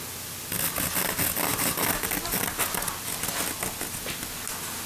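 Pencil scratching on veg-tan leather in a run of short strokes as it traces along the edge of a paper pattern, the strokes thinning out after about three seconds.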